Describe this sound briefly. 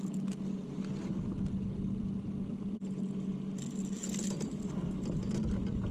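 Small outboard motor running steadily at low speed, a low even hum.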